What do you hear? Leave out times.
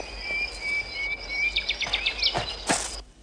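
Outdoor countryside ambience.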